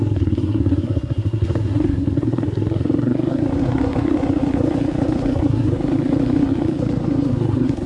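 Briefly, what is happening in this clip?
ATV engine running steadily under throttle, its pitch rising and falling slightly as the rider works the throttle, with scattered knocks and rattles from the machine.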